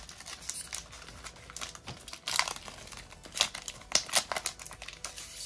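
Foil Pokémon booster pack wrapper being torn open and crinkled in the hands: irregular crackling rustles, with a few louder crinkles in the middle.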